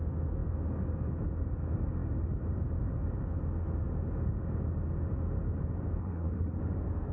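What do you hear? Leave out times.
KTM Duke motorcycle at a steady cruise of about 60 km/h, its engine mixed with heavy wind rush on the rider's camera.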